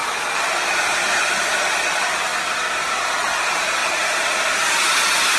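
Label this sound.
hair dryer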